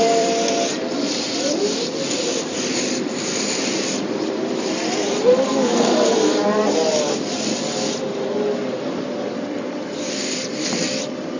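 Pole hedge trimmer cutting through the leafy crown of a small tree: repeated rustling bursts of blades chewing through leaves and twigs, each one to three seconds long, over the motor's hum, which rises and falls in pitch. The cutting pauses for a second or two, then comes back once briefly near the end.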